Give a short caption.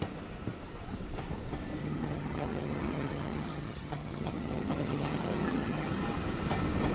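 0-6-0 saddle-tank steam locomotive No 25 Northiam approaching with a steady hiss.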